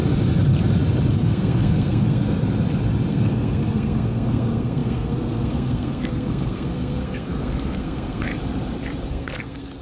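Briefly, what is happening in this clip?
Freight train of empty stake wagons rolling past on the rails.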